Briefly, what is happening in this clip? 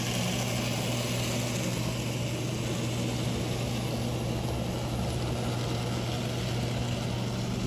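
N scale model freight train with Penn Central and Conrail diesel locomotives running past on the track: a steady low hum throughout.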